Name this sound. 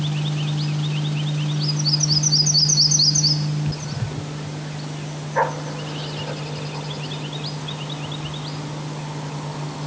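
songbird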